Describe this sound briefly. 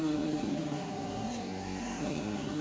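Compressed-air paint spray gun spraying paint onto a wooden chair: a steady hum from the air compressor under the hiss of the spray, which strengthens and fades in spells as the trigger is worked.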